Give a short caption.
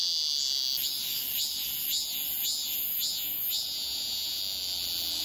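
Cicada singing close by.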